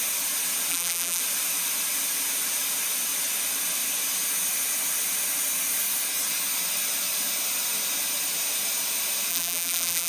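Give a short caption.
Steady broadband test noise played through a loudspeaker: an even, unbroken hiss, strongest in the highest range.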